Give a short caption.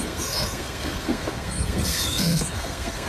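Pedal boat's pedal mechanism squeaking as it is pedalled.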